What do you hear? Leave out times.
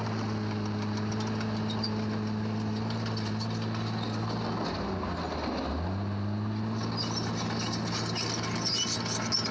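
Komatsu D31P crawler bulldozer's diesel engine running steadily under work.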